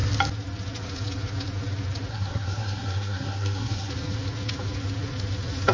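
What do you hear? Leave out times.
Boiled potatoes and sautéed vegetables frying in a non-stick pan while a spatula stirs and mashes them, with a light sizzle and scattered taps and scrapes of the spatula on the pan. A steady low hum runs underneath.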